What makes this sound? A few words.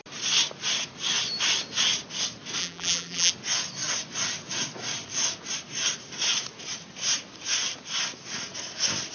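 paintbrush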